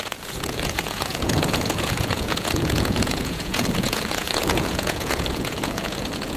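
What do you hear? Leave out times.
Steady rain falling on a tarp and the surrounding forest, with several low rumbles of thunder.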